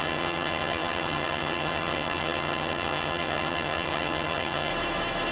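Metal lathe running steadily while a ceramic cutting insert turns down the outer diameter of a hardened-steel double-row bearing. The sound is a steady machine noise with many held tones.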